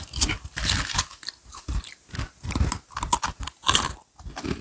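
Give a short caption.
Close-up chewing and crunching of crisp Oreo snacks by several people eating at once, with irregular crackling bites throughout.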